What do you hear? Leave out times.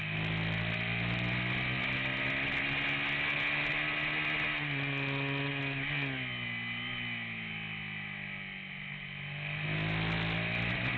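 Race motorcycle engine heard from a camera mounted on the bike. The engine note climbs and falls repeatedly as the bike accelerates out of corners and slows into them.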